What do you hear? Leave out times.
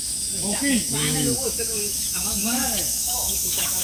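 A steady, high-pitched insect chorus runs throughout, with a person's voice talking in short stretches over it.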